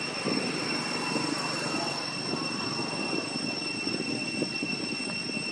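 Steady outdoor background noise: a low, even rumble with a constant high-pitched whine held on a few steady pitches over it.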